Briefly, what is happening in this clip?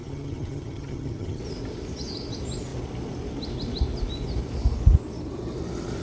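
Zucchini curry cooking in a frying pan: a steady sizzle and bubbling over a low hum.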